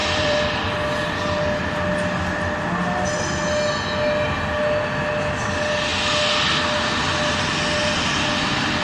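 Hydraulic CNC press brake running, a steady machine hum with a thin high tone held through most of it. A hiss swells briefly about five and a half seconds in.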